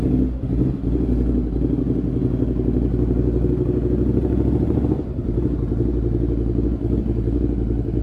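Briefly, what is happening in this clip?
Ducati Scrambler's air-cooled L-twin engine idling steadily in an underground parking garage.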